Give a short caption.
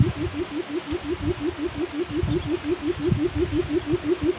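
A decoy buttonquail calling.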